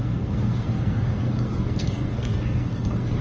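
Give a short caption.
Close-up chewing of a greasy burger, with small wet mouth clicks and smacks scattered through, over a steady low hum.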